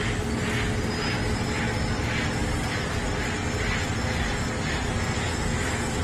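Heavy diesel machinery running steadily under load: a loud, continuous engine drone and rumble with an even pulsing about twice a second.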